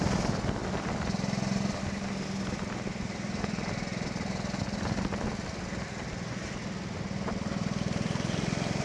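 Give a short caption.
Go-kart engine running on track, heard from on board, its pitch rising and falling as the kart brakes and accelerates through corners, with wind noise on the microphone.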